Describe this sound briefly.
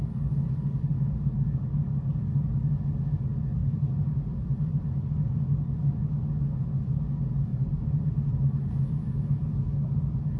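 Steady low hum.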